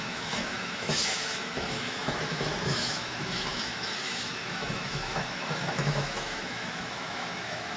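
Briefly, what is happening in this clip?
Canister vacuum cleaner running steadily, its wand sucking plastic shavings out of freshly drilled holes in a plastic tote lid, with a few short louder rushes of air.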